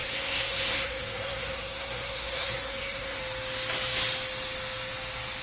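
A steady hum on one tone, with a few short rustles and soft clicks of the camera being handled and moved. The loudest rustle comes about four seconds in.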